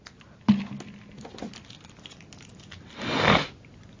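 Tape being handled and wrapped around a spark plug, crinkling, with one loud rasping rip of tape pulled off the roll about three seconds in.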